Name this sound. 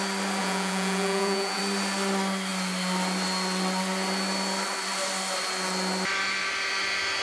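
orbital sander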